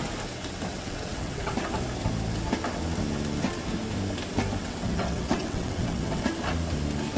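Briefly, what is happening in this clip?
Diced onion, tomato and chipotle sizzling in a little olive oil in a nonstick frying pan while a plastic slotted spoon stirs them, with short clicks and scrapes of the spoon against the pan.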